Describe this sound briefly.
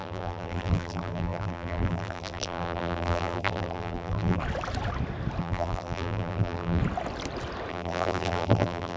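Sea kayak paddling.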